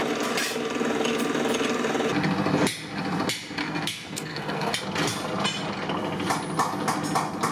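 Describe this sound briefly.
Sheet-metal workshop noise: galvanised iron sheet being worked through a rotary flanging machine.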